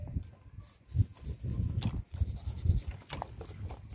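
Toothbrush bristles scrubbing the hard, spiny shell of a king crab sitting in a bowl of water, in quick, irregular scratchy strokes.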